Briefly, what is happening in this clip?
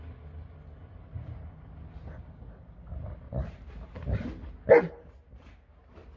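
Saint Bernard play-barking: a few short, softer barks.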